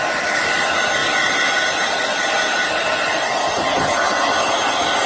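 Handheld hair dryer running steadily, blowing air through wet hair, with a steady whine over the rush of air.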